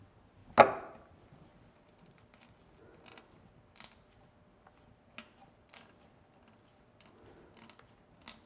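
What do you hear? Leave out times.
Thick fresh grease squelching and smacking as the gears of a freshly packed milling-machine spindle gearbox are turned by hand. A string of short, sticky clicks.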